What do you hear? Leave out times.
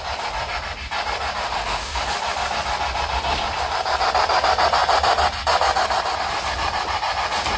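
Spirit box sweeping through radio frequencies.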